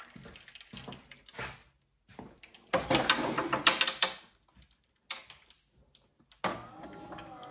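Scattered clicks, then a second or so of clattering and scraping about two and a half seconds in, as a thin metal tool is handled at a coffee machine's plastic drip tray.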